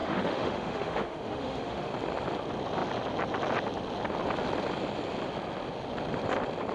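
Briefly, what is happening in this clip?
Wind buffeting a bicycle-mounted camera's microphone while riding, over steady tyre and road noise, with scattered light knocks from bumps in the road.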